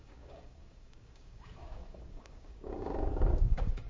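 Balcony door being opened: a few light clicks from the handle, then, from about three seconds in, a loud low rumble as the door swings open.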